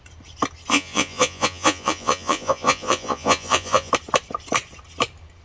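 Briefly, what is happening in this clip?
Hand pump on an Optimus Nova stove's liquid-fuel bottle being worked to pressurise the fuel. Two clicks.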